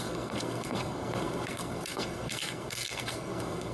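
A spoon stirring pumpkin pie filling in a glazed ceramic mixing bowl to break up the eggs: irregular clicks and scrapes of the spoon against the bowl, a few a second.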